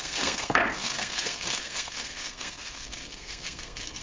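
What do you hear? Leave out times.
Plastic cling wrap crinkling as hands twist and squeeze a rice ball inside it, shaping a round onigiri.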